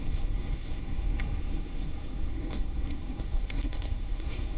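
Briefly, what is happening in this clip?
Small metal clicks and clinks as a key and a plug follower are worked into a brass padlock core to push the plug out.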